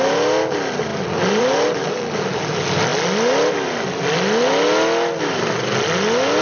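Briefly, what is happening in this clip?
Demolition derby cars' engines revving hard and falling back again and again, several engines at once, with a few sharp bangs of cars hitting each other.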